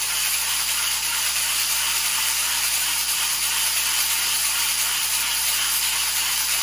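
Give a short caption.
Pioneer Eclipse electric floor machine running with a concrete prep tool, grinding a concrete floor with a steady hissing scour over a low motor hum.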